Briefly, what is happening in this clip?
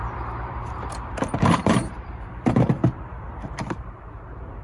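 Gear being handled in a plastic tool case.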